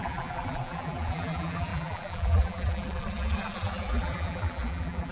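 A motor vehicle driving past: a steady engine hum under a rush of tyre noise that comes up at the start and eases off near the end.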